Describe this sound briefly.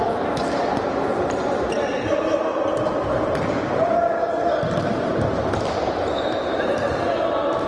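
Futsal being played in a sports hall: the ball being kicked and bouncing on the hard court, with players' voices calling, all echoing in the large hall.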